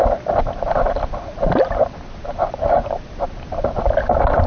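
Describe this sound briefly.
Muffled underwater water sounds picked up by a submerged camera near a hooked carp: irregular gurgling and small clicks.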